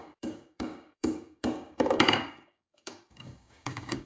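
A hammer striking a metal punch held on leather over a cutting mat: about six sharp blows, roughly two and a half a second, stopping about two and a half seconds in. Lighter knocks and rubbing follow.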